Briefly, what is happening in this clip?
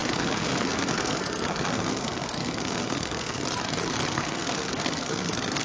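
Fireworks barrage of rising comets and fountain effects, a continuous dense crackling and popping.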